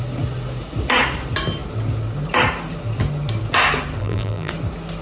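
Kitchen utensils knocking: three sharp clacks with fainter taps between, from a knife chopping chili peppers on a wooden cutting board and a metal spatula working ground meat in a frying pan.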